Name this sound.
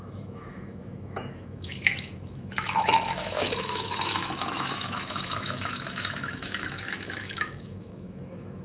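pouring milk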